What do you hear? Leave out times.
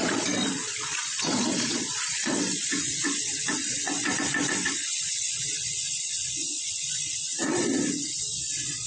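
A metal slotted spoon clinking and scraping against a kadhai and a steel plate as fried chaklis are lifted out of the hot oil, a dozen or so scattered knocks. Under them runs a steady faint sizzle of the frying oil.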